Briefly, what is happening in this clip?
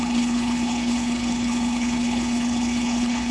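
Faceting machine's electric motor running with a steady, even hum.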